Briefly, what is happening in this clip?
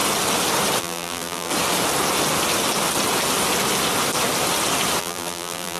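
Steady rain falling: an even hiss of rain with fine scattered drop impacts, unchanging in level.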